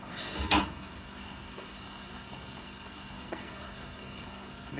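A steel spatula clacks once against the iron tawa under a ghee-brushed paratha about a second in, then a steady faint hiss from the stove as it cooks, with a light clatter of the spatula near the end.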